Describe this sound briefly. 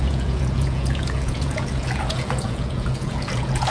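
Hot spring water running into an open-air stone bath: a steady rush of flowing, splashing water.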